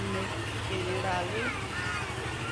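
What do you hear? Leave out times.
Indistinct voices talking over a steady low hum and hiss.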